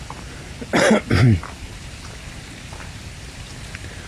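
A person coughing about a second in: a short cluster of two or three quick coughs, the last one trailing into a lower voiced sound.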